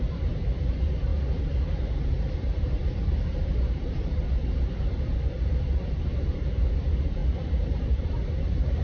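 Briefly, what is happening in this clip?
Water rushing over a waterfall, a steady loud noise with no breaks.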